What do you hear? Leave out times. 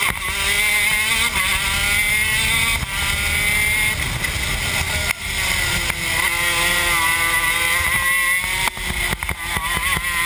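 TM K9c 125cc two-stroke shifter kart engine at racing speed, revving hard and shifting.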